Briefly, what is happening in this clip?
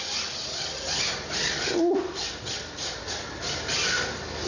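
Belt-driven RC drift car whirring as it slides across a wooden floor, its tyres scrubbing on the boards in a run of short surges as the throttle is blipped.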